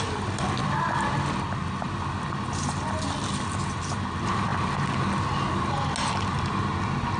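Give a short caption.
Pot of spinach soup bubbling on the boil while a metal ladle stirs the leaves, with several sharp clinks of the ladle against the pot.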